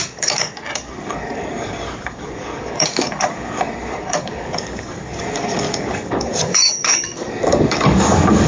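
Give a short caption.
Scattered metallic clinks and taps as a spanner and hands work a machined metal pin loose in a milling-machine collet block.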